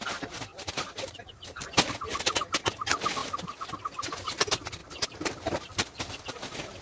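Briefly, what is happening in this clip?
Irregular sharp snaps and cracks of leafy branches being hacked with a machete and pulled apart.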